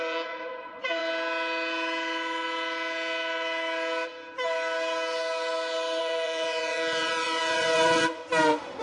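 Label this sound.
train horn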